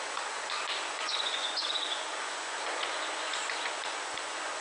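Great spotted woodpeckers tapping on tree wood: scattered single sharp taps at irregular intervals, with two short, rapid drum rolls about a second and a half and one and a half seconds in.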